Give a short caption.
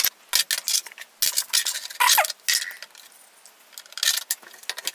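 Angle grinder with a cut-off disc, mounted as a chop saw, cutting through steel.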